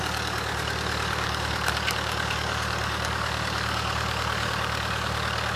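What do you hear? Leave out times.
Tractor engine running steadily at a constant speed.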